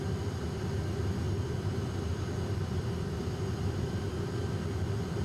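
Steady low drone of an Airbus A320's jet engines and airflow heard in the cockpit on final approach, with a constant hum running through it.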